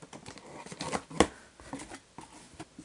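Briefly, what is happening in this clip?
Handling noise: irregular rustling, tapping and clicking of objects being handled.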